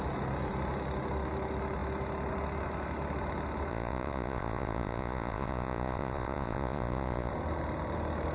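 Steady engine hum with road and wind noise from a vehicle driving along a road.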